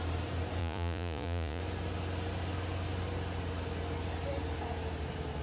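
Off-road vehicle's engine running steadily as it drives along a muddy dirt track, heard from on board: a constant low rumble with a steady noise of the drive over it.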